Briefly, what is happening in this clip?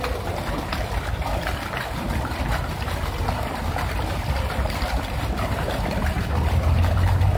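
Fountain jets falling into a pool basin: a steady rush and splash of water.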